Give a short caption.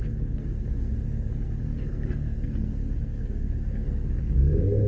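Isuzu G200W twin-cam four-cylinder engine with Delco fuel injection, heard from inside the cabin, idling with a steady low rumble.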